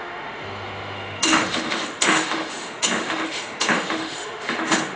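Long metal spoon scraping and knocking around a metal kadai, stirring dry cumin seeds and dried red chillies as they roast, a stroke roughly every second from about one and a half seconds in.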